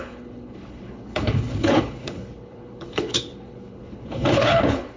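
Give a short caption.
Kitchen handling noises.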